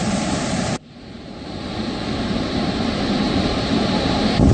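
Water rushing through open dam spillway gates, a steady rushing hiss. It cuts out abruptly about a second in, fades back in and builds, then turns suddenly louder and deeper near the end.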